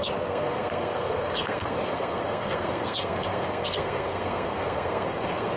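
Outdoor ambience: a few short, high, downward-sliding bird calls over a steady background hiss.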